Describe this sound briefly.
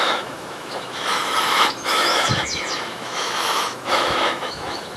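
Breathing of the person filming, close to the microphone.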